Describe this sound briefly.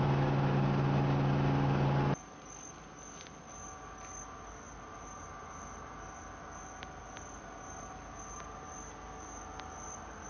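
A motor hums steadily at an unchanging pitch.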